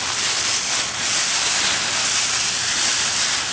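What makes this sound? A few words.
leaves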